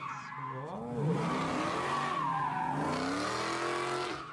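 Classic Chevrolet donk doing tire-smoking donuts: the engine revs up and down while the spinning rear tires screech, and the screech drops away near the end.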